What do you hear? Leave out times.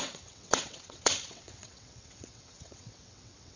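Scraping in dry soil.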